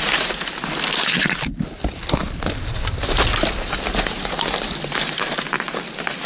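Dry brush and twigs scraping and snapping against clothing and the body-worn camera, with footsteps crunching through thin snow, as someone pushes through a thicket. The sound cuts out for a moment about one and a half seconds in.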